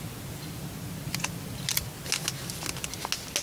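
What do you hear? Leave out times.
Wide silver duct tape being pulled off its roll and wrapped around a jam jar's metal lid to seal it, giving short irregular rips and crackles in scattered clusters.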